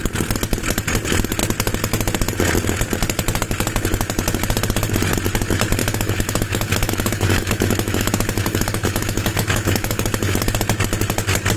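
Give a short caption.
Homemade two-stroke engine of about 12 cm³ running steadily, a fast, even clatter of firing strokes.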